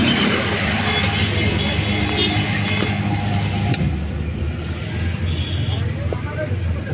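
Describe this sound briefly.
Busy road traffic with a steady low engine hum.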